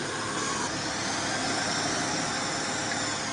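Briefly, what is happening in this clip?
Off-road 4x4's engine idling steadily.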